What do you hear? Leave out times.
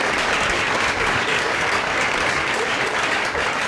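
Audience applauding.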